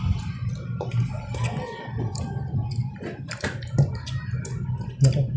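Scattered light clicks and taps of dishes and utensils being handled during a meal, over a low steady hum.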